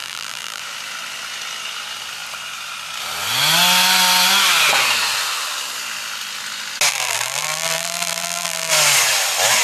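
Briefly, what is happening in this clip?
Gas chainsaw cutting through the trunk of a fallen tree, its engine pitch rising and falling again and again as it is revved and dragged down in the cut.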